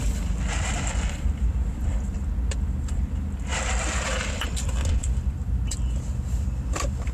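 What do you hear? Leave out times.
Handling noises inside a car: sharp clicks and rustles from a plastic drink cup and food containers, with two short hissing stretches.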